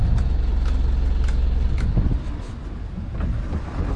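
Sailing yacht's inboard engine running with a steady low rumble that drops away about two seconds in, with a few light knocks and clicks on deck.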